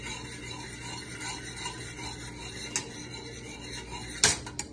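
A spoon stirring and scraping around a stainless-steel saucepan of boiling cocoa-and-sugar mixture. One sharp knock about four and a half seconds in.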